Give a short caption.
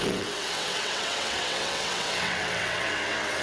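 A corded power tool working the scribed edge of a wooden mantle base.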